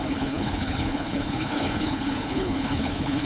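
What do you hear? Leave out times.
Rescue helicopter running on the ground with its rotor turning.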